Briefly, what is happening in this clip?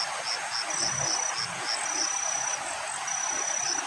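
An insect, cricket-like, calling over and over in a high thin pitch. Long even notes alternate with quick runs of short chirps, over a steady hiss.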